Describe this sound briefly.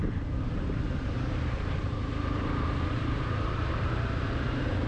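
Motorcycle running at a steady riding speed, a continuous low rumble with a faint steady whine above it.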